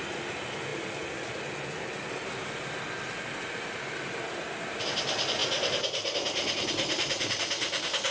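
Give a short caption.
HO scale model train running along its track, wheels and motor making a steady running noise.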